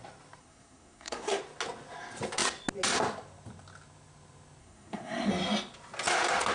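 Toy Nerf dart blasters being primed and fired: a handful of sharp plastic clacks and short bursts of air, one very sharp click about two and a half seconds in, with the loudest burst near the end.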